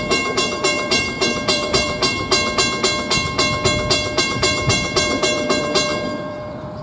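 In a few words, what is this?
crossing bell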